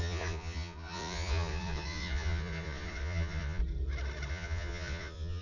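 Small electric motors and gearboxes of RC 4x4 crawler trucks whining steadily as they drive through the water, over a low rumble.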